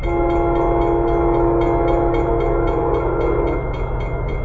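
An approaching diesel locomotive's multi-chime air horn sounds one long blast of several notes at once, breaks off about three and a half seconds in and starts a second blast near the end. Under it a grade-crossing bell dings rapidly, about three to four strokes a second, stopping near the end.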